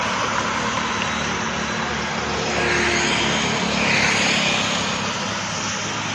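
Steady road traffic noise from vehicles on a highway, with a constant low engine hum underneath, swelling slightly midway as a vehicle passes.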